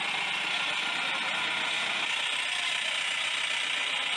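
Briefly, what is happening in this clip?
Vehicle engine running close to the microphone, a steady, even rattling noise.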